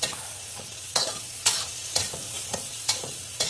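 Metal spatula scraping and stirring in a wok, about two strokes a second, over the sizzle of green ranti (black nightshade) berries frying in oil with pounded shrimp paste. A low steady hum runs underneath.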